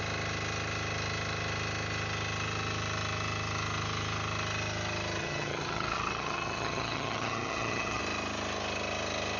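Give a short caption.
Lutian LTD5900E diesel generator set running, its 7 HP LT178F single-cylinder air-cooled diesel engine holding a steady speed that shifts slightly a few times.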